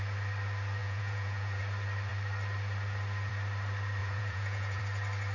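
Myford Super 7 lathe running steadily with its faceplate spinning: an even, steady low hum with a fainter higher whine above it.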